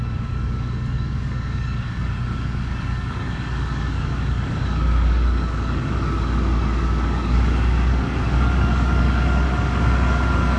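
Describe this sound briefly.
Farm tractor diesel engines running steadily.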